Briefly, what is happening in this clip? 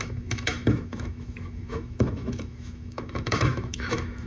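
Small round LEGO pieces clicking as they are picked from a loose pile and pressed onto a studded baseplate: irregular light plastic clicks and taps, a dozen or so spread through the stretch.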